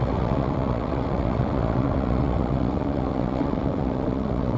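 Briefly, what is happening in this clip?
Engines of several wooden fishing boats running steadily as they come in through the surf, over a continuous wash of breaking waves and wind.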